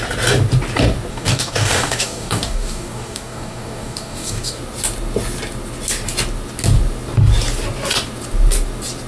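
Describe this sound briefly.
Trading cards and card packs being handled at a desk: quiet, scattered clicks and rustles with a few soft low knocks.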